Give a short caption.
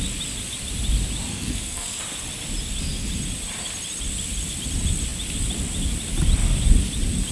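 Open-country ambience.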